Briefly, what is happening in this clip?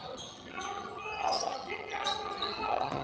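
Basketball game in a gym: a ball bouncing on the hardwood floor with sharp clicks and knocks, amid indistinct shouting from players and coaches, all echoing in the large hall.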